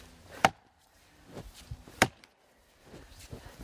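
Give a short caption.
Axe chopping into a log lying on the ground.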